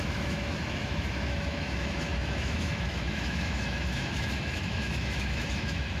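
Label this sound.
freight train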